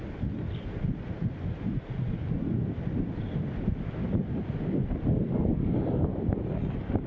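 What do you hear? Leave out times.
Wind buffeting the microphone of a bicycle-mounted action camera while riding, a loud continuous low rumble, with road traffic swelling past a few times.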